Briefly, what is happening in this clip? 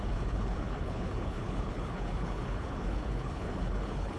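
Steady road noise inside a moving car's cabin: a dense low rumble with a hiss above it and no breaks.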